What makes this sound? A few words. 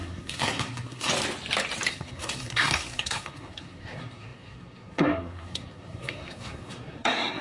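hammer and chisel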